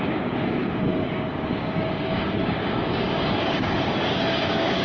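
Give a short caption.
Jet engines of a wide-body twin-engine airliner on landing approach: a steady rumbling roar with faint, slowly falling whine tones.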